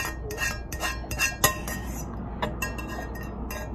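Sharp clinks and taps of a utensil against a cooking pot as stuck ramen noodles are worked loose into a bowl, quick at first and then more spaced out.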